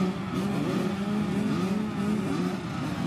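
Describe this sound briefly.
A group of small youth motocross bikes running together at the starting line, their engines revving up and down in overlapping, constantly changing pitches.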